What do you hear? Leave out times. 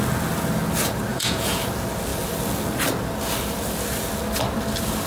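Cloud slime made with instant snow being squished, poked and stretched by hand, giving a few short crackles and pops.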